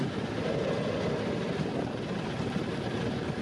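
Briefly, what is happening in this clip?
Railroad speeder (track motor car) running along the rails: its small motor runs steadily under a constant rumble of steel wheels on track, with a few clicks as the wheels cross rail joints.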